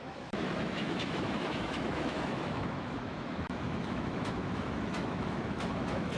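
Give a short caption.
Hoosier Hurricane wooden roller coaster train rumbling and clattering along its track.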